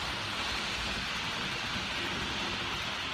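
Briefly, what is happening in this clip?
Model freight wagons rolling along model railway track: a steady rattling hiss of small metal wheels on the rails as a long intermodal train passes.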